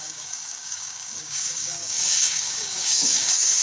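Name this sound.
frying food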